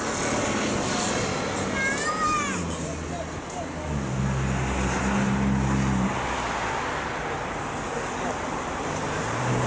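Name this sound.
traffic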